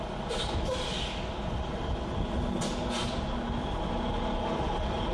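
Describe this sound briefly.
Diesel engine of a log truck with a knuckle-boom loader running at low speed as the empty tractor-trailer manoeuvres. It makes a steady heavy rumble, with a few short hisses.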